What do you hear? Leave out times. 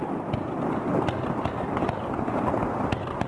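Aerial fireworks display: many shells bursting in quick succession with sharp bangs, over a steady wash of crackling and echoing rumble between them.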